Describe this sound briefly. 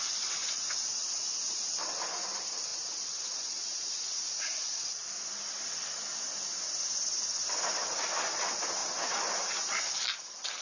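Steady, high-pitched insect chorus.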